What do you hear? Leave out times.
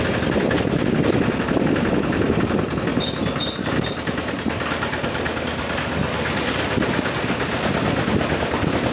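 Engine van (motorised van rickshaw) under way, its engine running steadily with road noise.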